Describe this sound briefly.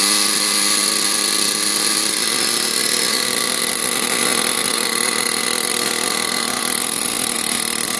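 Nitro glow engine of a 1/8-scale Losi 2.0 buggy that has just fired on the starter box.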